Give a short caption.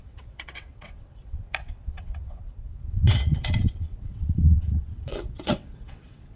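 Scattered metal clinks and knocks around a steel pot on a charcoal grill.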